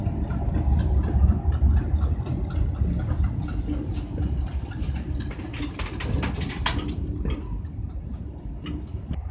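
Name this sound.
diesel locomotive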